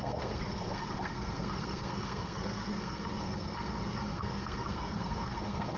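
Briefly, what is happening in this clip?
Coffee maker brewing.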